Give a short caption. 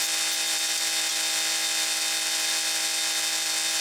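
Kubota tractor's diesel engine running steadily while its loader works.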